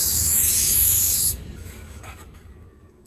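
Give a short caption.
A short hiss of aerosol spray adhesive.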